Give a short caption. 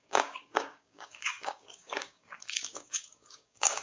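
Close-miked mouth sounds of a man eating chicken curry with egg by hand: continual irregular chewing, biting and wet clicking crunches.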